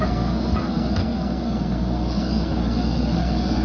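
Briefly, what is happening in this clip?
JCB backhoe loader's diesel engine running steadily under working load as the backhoe digs a trench, with a few sharp knocks scattered through.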